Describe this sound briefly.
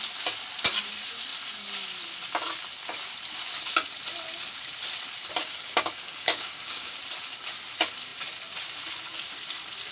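Pork pieces sizzling steadily as they fry in a metal wok.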